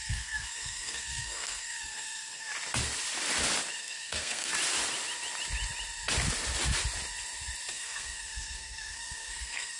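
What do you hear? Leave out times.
Rustling and crunching through dry leaf litter and undergrowth, with a few sharp machete strokes, over a steady high drone of rainforest insects.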